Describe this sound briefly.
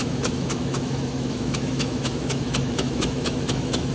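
Chef's knife cutting slices of raw potato into thin strips on a plastic cutting board.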